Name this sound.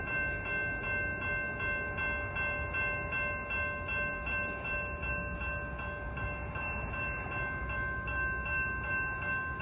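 crossing bell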